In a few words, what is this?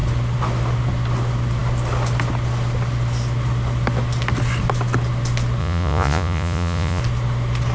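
hum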